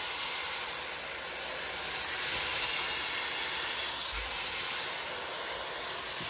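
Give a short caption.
Dyson Airwrap with the firm smoothing brush attachment blowing air through hair: a steady, airy hiss that swells briefly now and then as the brush moves.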